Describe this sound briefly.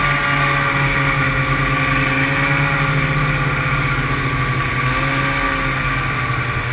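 1995 Ski-Doo Grand Touring snowmobile's two-stroke engine running at trail-cruising speed.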